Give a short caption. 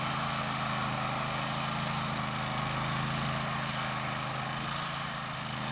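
Grillo Climber ride-on mower running steadily while its cutting deck mows long grass.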